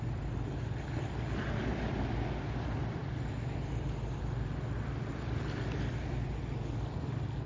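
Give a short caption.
A steady low rumble with a faint high steady whine.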